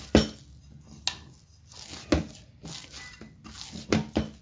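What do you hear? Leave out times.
Hands kneading soft, oiled bread dough in a bowl.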